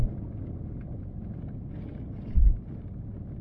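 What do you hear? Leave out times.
Car rolling slowly along a gravel road, heard from inside the cabin: a steady low hum of engine and tyres.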